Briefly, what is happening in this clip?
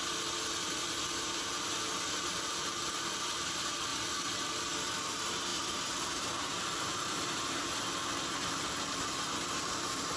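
Large band sawmill blade ripping lengthwise through a hard old coconut-palm log: a steady rasping noise, mostly high-pitched.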